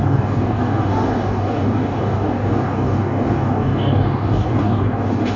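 Steady low hum with an even background hiss, a continuous machine-like room noise, with a few faint ticks near the end.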